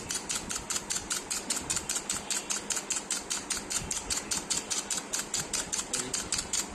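Rapid, perfectly regular mechanical ticking, about six clicks a second, over a low rumble.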